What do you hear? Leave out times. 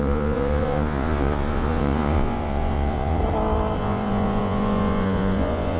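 Honda Fireblade's inline-four engine running hard through an SC Project exhaust with the catalytic converter deleted, heard from on the bike.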